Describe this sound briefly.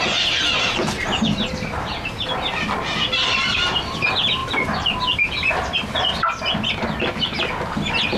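Young chicks of a frizzle and Músico Brasileiro cross, peeping in many short, high chirps while pecking at a feeder, with scattered sharp pecking clicks.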